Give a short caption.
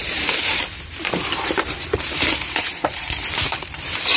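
Dry vines and dead leaves rustling and crackling, with many irregular sharp snaps.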